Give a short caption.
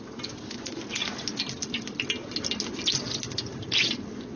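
Mushrooms and onions frying in oil in a stainless steel pan over a campfire.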